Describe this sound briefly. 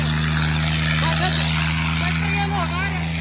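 John Deere tractor's diesel engine running hard and steadily under heavy load as it drags a train of sack-weighted disc harrows through soft soil.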